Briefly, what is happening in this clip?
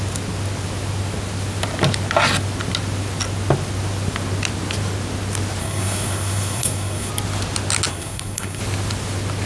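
Scattered clicks, taps and short rattles of small parts being handled as a cut-off disc and mandrel are fitted to a Dremel Stylus cordless rotary tool, which is not running.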